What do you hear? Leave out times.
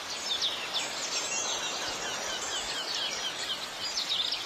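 Wind chimes tinkling continuously.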